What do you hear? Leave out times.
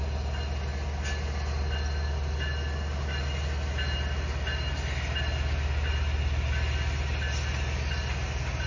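A West Coast Express diesel commuter train running by.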